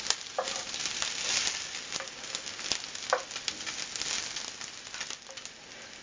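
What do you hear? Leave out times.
Rice balls sizzling in hot sesame oil in a nonstick frying pan. The sizzle starts suddenly as they go in and gradually eases.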